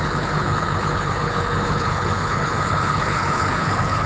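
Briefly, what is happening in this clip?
Diesel engine of a Hino FG 235 Ti crane truck running steadily with a steady high whine over it while the HMF 1800 knuckle-boom crane is folded down hydraulically.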